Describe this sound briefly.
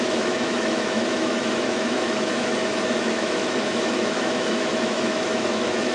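Film projector running: a steady mechanical hum and hiss with a constant mid-pitched tone.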